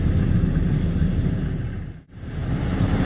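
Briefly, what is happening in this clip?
Steady mechanical hum with a few held tones, like heavy machinery or an engine running.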